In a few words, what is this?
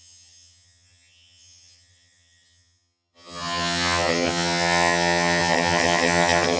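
chainsaw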